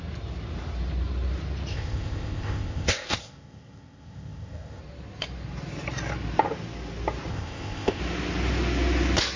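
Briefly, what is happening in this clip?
A handful of sharp knocks and clicks from assembling a plywood birdhouse.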